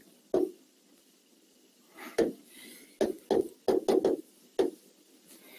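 Sharp taps and knocks of writing on a board, about nine in all with a quick run of them around four seconds in, with faint scratching between.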